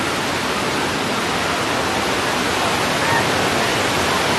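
Steady rush of cascading water from the Earthquake tram attraction's flood effect, poured through the mock subway station set.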